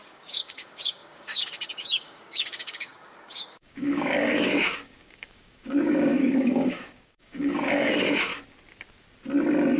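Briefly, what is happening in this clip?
A run of different animal calls from a compilation.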